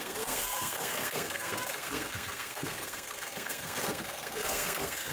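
Clockwork mechanism of an antique fire alarm telegraph automatic repeater running, giving off sharp mechanical clicks and clacks at uneven intervals over a low whirring.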